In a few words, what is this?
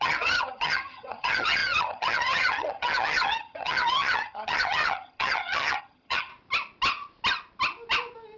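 dog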